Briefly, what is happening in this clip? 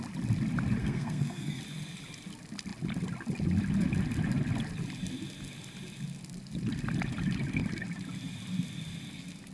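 Scuba diver breathing through a regulator underwater. Each inhale gives a short hiss through the demand valve, and each exhale a burst of bubbling exhaust bubbles, about eight breaths in a steady rhythm.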